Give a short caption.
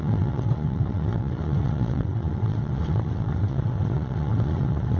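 Steady low rumble inside the cabin of a Boeing 787-8 taxiing on the ground, with a faint steady whine above it.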